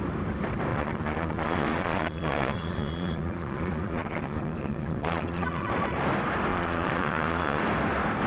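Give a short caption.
Wind rushing over the microphone of a moving motorcycle.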